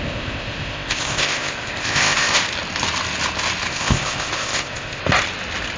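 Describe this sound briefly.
Crinkling and rustling of card-pack wrappers and packaging being handled and crumpled.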